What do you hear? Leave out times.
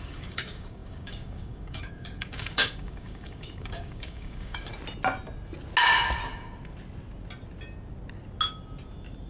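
Plates, glasses and cutlery clinking at a dinner table: a scattering of light, separate clinks.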